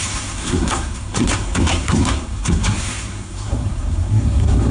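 Lift car: a quick run of mechanical clicks and clunks, then a low rumble that swells near the end as the car starts to move.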